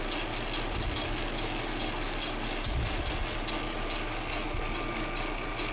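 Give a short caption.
Metal lathe running with a steady fast gear rattle while a parting tool cuts through the spinning workpiece to part it off, with a few brief low thumps along the way.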